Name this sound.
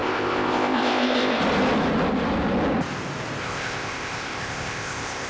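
airplane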